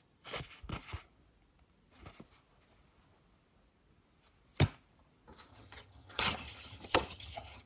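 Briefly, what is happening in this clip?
Paper envelope and clear plastic wrapping rustling and crinkling in irregular bursts as a patch is handled and unwrapped.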